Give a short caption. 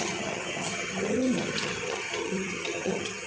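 Crisp cabbage leaves being peeled and snapped apart by hand, giving a few sharp crackles.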